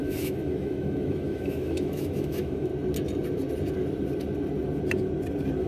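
Plastic radiator fan shroud scraping and clicking faintly as it is pressed down into the locking tabs on the radiator, over a steady low background hum.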